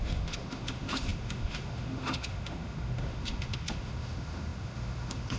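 Scattered small metallic clicks and scrapes of a screwdriver and fingers working the spring-loaded lock and ball-joint end of a jet ski's reverse cable, close to the microphone, with a low rumble underneath.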